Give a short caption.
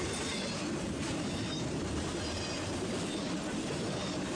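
Double-stack intermodal well cars passing at speed: a steady loud rumble and clatter of steel wheels on rail. Brief high wheel squeals come and go.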